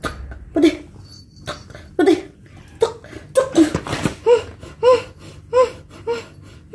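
A woman laughing in a string of short bursts, which come evenly spaced in the last few seconds.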